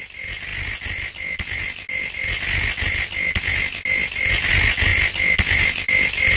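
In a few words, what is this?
insects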